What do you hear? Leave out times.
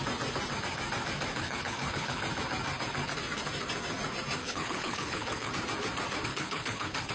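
Rubber band cutting machine running, its blade slicing rubber tubing into rings with a fast, even mechanical clatter.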